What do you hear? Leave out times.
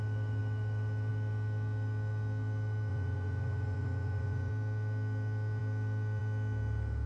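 Jet airliner engines heard from inside the cabin over the wing: a loud, steady drone with several whining tones during the climb-out.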